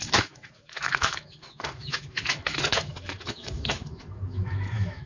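Kinder Joy egg's plastic wrapper crinkling and tearing as it is opened by hand, a dense run of sharp crackles.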